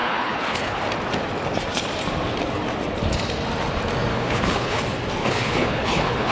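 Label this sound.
starting gun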